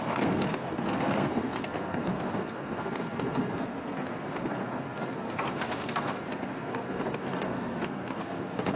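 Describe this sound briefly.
Open safari vehicle driving along a rough dirt bush track: a steady, noisy engine and road rumble.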